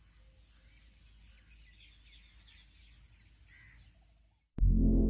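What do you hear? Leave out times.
Bird-chirping ambience, small birds tweeting faintly over a low hum.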